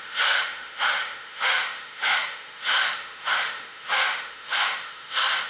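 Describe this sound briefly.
Model steam tank locomotive numbered 099 651-2 chuffing steadily as it runs.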